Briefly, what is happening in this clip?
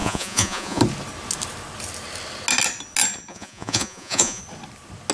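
Scattered metallic clicks and clinks of steel bolts and an Allen wrench against the pole's steel mounting plate as the bag stand's main pole is bolted to its plastic base.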